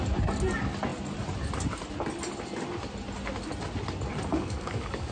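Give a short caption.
Footsteps of two people walking at an easy pace on stone-slab paving, a string of light irregular taps.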